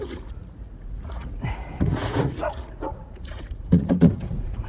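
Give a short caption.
Bailing a small wooden boat with a plastic jug: the jug scoops and scrapes in the water on the boat's bottom and the water is tossed overboard with a splash, a few times over.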